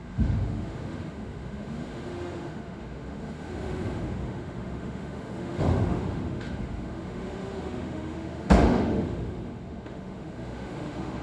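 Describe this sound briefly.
JCB 435S wheel loader's diesel engine working hard, its note rising and falling again and again as it climbs and pushes on the silage clamp.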